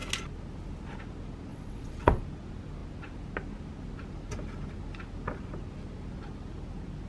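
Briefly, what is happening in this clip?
Cacao granola pouring from a glass jar into a glass dessert bowl.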